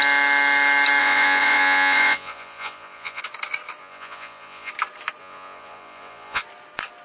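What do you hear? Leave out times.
Pneumatic nail gun shots and knocks of timber being fitted.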